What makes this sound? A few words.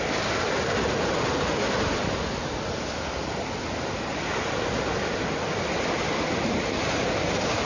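ocean waves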